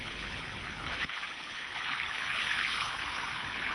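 Hurricane wind and rain, a steady rushing noise that grows louder about two seconds in.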